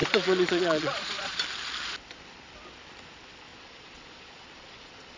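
Meat sizzling as it fries in a metal pan over a wood fire, stirred with a spatula that scrapes and clicks against the pan. About two seconds in it cuts off sharply to a much quieter steady hiss.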